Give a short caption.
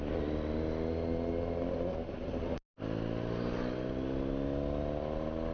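Kawasaki Z900's inline-four engine heard from the rider's seat, pulling up through the gears, its pitch climbing steadily in long sweeps.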